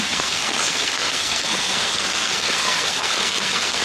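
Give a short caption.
Steady hiss of rain falling, with scattered soft taps of drops.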